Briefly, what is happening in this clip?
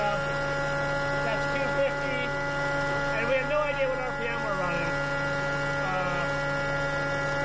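Electric motor driving the feed-system pump, running at a steady high whine with a stack of even tones.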